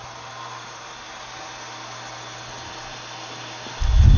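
Small electric overhead hoist motor running with a steady low hum as it lifts a load out of a parts-washer tank. About four seconds in, a brief, much louder low thump.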